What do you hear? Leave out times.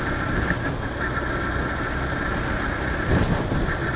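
Motorcycle engine running at a steady cruising pace, with road and wind noise.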